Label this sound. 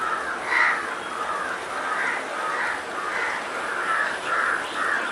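bird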